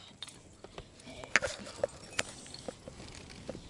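Scattered, irregular sharp clicks and taps, a few louder ones about one and a half and two and a half seconds in.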